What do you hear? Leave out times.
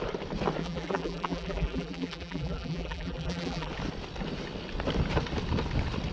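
Electric mountain bike riding down a dry dirt forest trail: tyres rumbling over the ground with frequent knocks and rattles from the bike, and wind on the microphone.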